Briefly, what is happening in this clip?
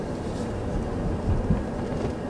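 Minivan rolling slowly in reverse down a gravel boat launch with a boat trailer behind it, heard from inside the cab.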